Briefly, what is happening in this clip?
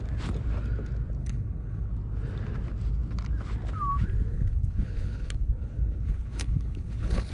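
Steady low rumble of wind on the microphone over a kayak on the water, with scattered clicks and knocks from handling a fishing rod and reel.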